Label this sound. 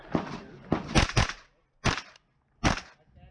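gunfire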